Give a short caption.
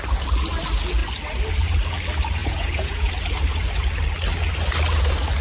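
A small stream trickling, under a low rumble on the microphone.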